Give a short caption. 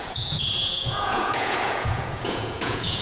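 Squash rally: the ball cracking off the rackets and court walls at irregular intervals, with players' shoes squeaking on the wooden court floor. The hits echo in the enclosed court.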